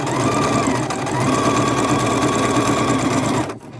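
Necchi 102D electric sewing machine stitching through fabric at a steady speed. It slows briefly about a second in and stops near the end.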